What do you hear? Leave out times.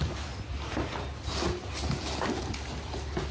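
Scattered light knocks and paper rustling as a pair of new school shoes is lifted out of its paper-lined shoebox and set down.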